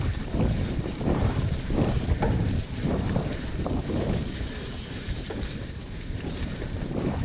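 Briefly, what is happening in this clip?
Mountain bike ridden fast down leaf-covered dirt singletrack: wind rushing over the action camera's microphone, tyres rolling over leaves and dirt, and the bike rattling and knocking irregularly over bumps.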